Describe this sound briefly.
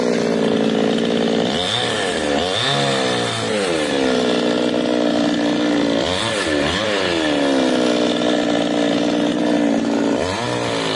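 Two-stroke gasoline chainsaw running at high revs and cutting wood. Its engine pitch sags as the chain bites and climbs back between cuts, over and over.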